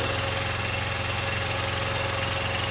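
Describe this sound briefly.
Diesel truck engine idling steadily: a constant low hum with a faint high whine.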